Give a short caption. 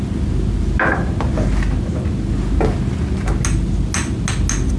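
A glass stirring rod clinks rapidly against the inside of a small glass beaker while stirring powdered calcium hydroxide into dilute hydrochloric acid.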